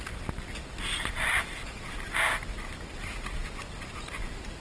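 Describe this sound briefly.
Kawasaki KX85 two-stroke dirt bike being kicked over without firing.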